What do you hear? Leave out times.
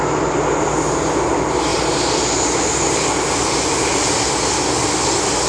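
MTR M-Train heard from inside the car running through a tunnel: a steady rumble and hiss of wheels on rail with a motor tone.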